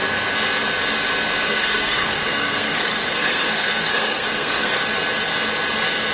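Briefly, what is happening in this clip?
KitchenAid Heavy Duty stand mixer running at top speed, its wire whisk beating egg whites into stiff meringue in a steel bowl: a steady high whine.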